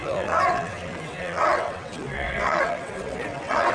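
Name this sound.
dog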